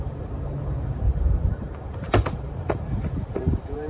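A plastic SEBO vacuum powerhead thrown down to smash it: one sharp, loud crack a little over two seconds in, then a smaller knock and a few light clatters, over low wind rumble on the microphone.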